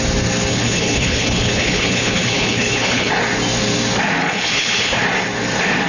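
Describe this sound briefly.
Small steam tank locomotive moving slowly over yard tracks, with a run of rhythmic chuffs and mechanical clanking.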